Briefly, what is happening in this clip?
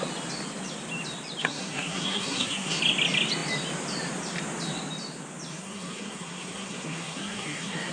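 Songbirds chirping in the dawn chorus: many short, quick, falling chirps over a faint steady background hiss.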